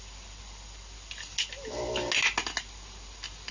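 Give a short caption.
A flat screwdriver clicking and scraping as it prises at the plastic frame of a car phone holder. There are scattered sharp clicks, a few short scraping stretches, and the plastic cracking under the strain.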